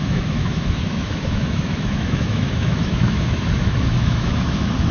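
Wind buffeting the microphone: an uneven low rumble with a steady hiss above it.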